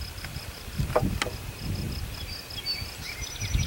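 An insect chirping in a steady, rapid, high-pitched pulse, over an uneven low rumble; a light click about one and a half seconds in, and a bird calling briefly near the end.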